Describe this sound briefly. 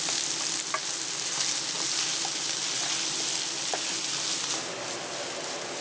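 Ground beef and onion frying in a pan while being stirred.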